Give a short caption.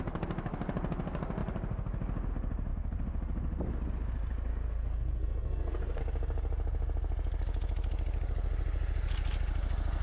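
Boeing CH-47 Chinook tandem-rotor helicopter flying low and fast, with loud rotor chop and engine whine.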